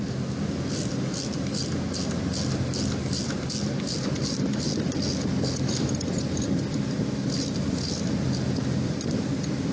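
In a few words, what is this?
hammer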